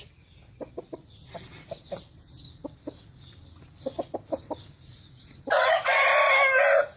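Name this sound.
rooster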